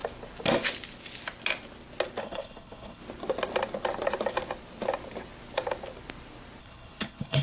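Plastic dirt cup of a Kenmore Intuition bagless upright vacuum being emptied by hand: a sharp click as the bottom lid is released about half a second in, then small clicks and light rattling and rustling as the dust and hair are shaken out, and two snaps near the end as the lid is pushed shut.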